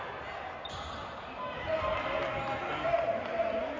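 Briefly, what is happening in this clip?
A basketball being dribbled on a hardwood gym floor, the bounces echoing in the large hall, over a steady background of spectators' and players' voices.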